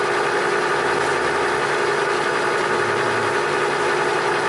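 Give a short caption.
Bridgeport vertical milling machine running, its cutter milling the base of a feed nut held in a machine vise.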